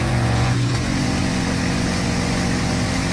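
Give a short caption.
ATV (quad) engine revving hard.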